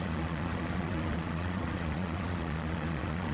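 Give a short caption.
Airliner flight-deck noise at cruise: a steady, deep rush of air, constant in level.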